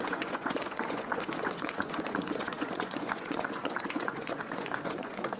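Audience applauding: steady, dense hand clapping.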